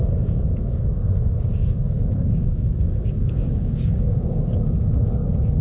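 Wind buffeting the microphone, a steady low rumble that flickers in strength throughout.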